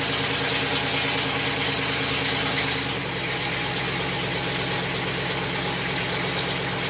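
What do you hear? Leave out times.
Monster truck's engine running, heard from inside the cab while driving on a road.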